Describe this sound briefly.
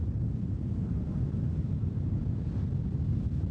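Wind buffeting the microphone: a steady, loud low rumble with no distinct engine note or bangs.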